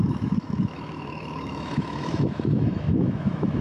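A motor engine running with an uneven low rumble and a faint steady whine.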